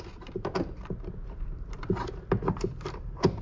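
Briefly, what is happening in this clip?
Hand socket ratchet on an extension clicking in rapid runs with short pauses, as it is swung back and forth to undo nuts.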